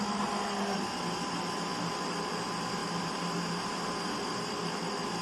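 Electric hand blender running on its chopper bowl attachment, mincing a wet marinade paste: a steady motor whine that cuts off just before the end.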